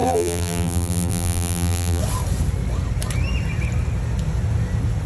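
A steady low rumble with a few light clicks and small splashes as pieces of raw snake meat are dropped into a pan of hot water. A voice is heard briefly at the very start.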